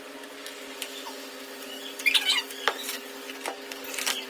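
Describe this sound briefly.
A cardboard parcel being opened by hand.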